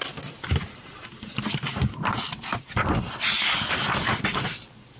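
Cloth rustling with a few light knocks and clicks from a jacket-sleeved arm moving close by; it stops about four and a half seconds in.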